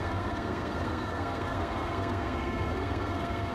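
Helicopter engine and rotor heard from inside the cabin: a loud, steady drone with several steady high-pitched whines on top.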